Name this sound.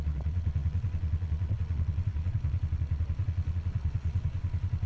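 UTV engine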